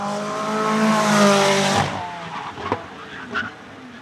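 McLaren 650S GT3 race car's 3.8-litre twin-turbo V8 running loud as it passes, swelling and then cutting off suddenly about two seconds in. Two sharp pops follow in the quieter part.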